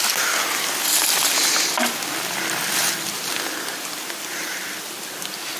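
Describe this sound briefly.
Footsteps on a dry forest floor.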